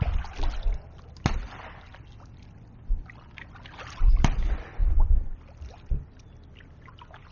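Kayak paddle strokes: the double-bladed paddle dipping and pulling through the water on alternate sides, each stroke a short splash and drip, unevenly spaced, with a couple of sharp knocks about one and four seconds in.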